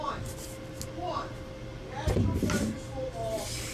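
A pair of plastic dice shaken in cupped hands, clicking, then thrown onto a desk, landing with a knock a little over two seconds in.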